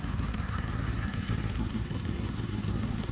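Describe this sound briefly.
A 2016 Kawasaki ZX-10R's inline-four engine idling steadily through an Akrapovič titanium full exhaust, just after start-up.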